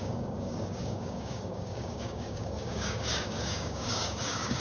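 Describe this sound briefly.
Gloved fingers rubbing and smearing wet acrylic paint across a large stretched canvas in quick, repeated strokes, a continuous scratchy rubbing.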